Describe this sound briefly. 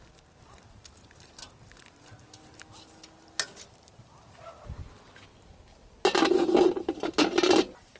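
Water splashing and dripping into wide aluminium cooking pans, with small clinks of metal.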